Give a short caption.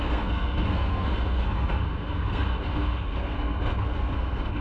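Motorcycle running at a steady cruising speed: a steady engine drone with road and wind noise.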